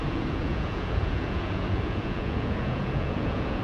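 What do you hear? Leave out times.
Airbus A320-200 jet engines spooling up for takeoff.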